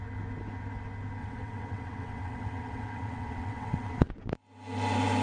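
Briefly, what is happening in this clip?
Milling machine running steadily as a 1/8-inch end mill cuts a slot through a casting.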